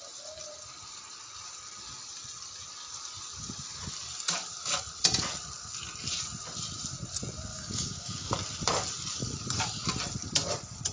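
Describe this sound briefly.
Sliced beef frying in chili spice paste in a pan, sizzling while a spatula stirs and scrapes it, with frequent sharp knocks of the spatula against the pan.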